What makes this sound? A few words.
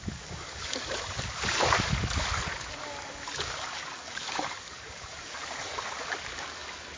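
ocean waves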